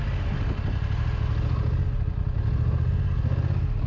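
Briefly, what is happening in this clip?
BMW F900XR's parallel-twin engine running, its pitch rising several times as the revs climb under acceleration.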